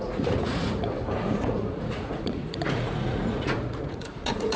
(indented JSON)
{
  "title": "Südstadt, Kassel, Deutschland - Kassel, Orangerie, technic museum",
  "date": "2012-09-13 16:30:00",
  "description": "Inside the classical Orangerie building at the technic museum. The sounds of old telephones ringing and dialing.\nsoundmap d - social ambiences, art places and topographic field recordings",
  "latitude": "51.31",
  "longitude": "9.50",
  "altitude": "139",
  "timezone": "Europe/Berlin"
}